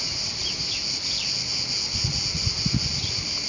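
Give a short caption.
Cicadas singing in a steady, dense chorus, with short falling chirps scattered over it. A few bursts of low rumble break in.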